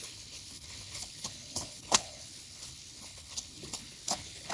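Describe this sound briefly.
Machete blade chopping and shaving the sheath off a raw bamboo shoot: a string of irregular sharp cuts.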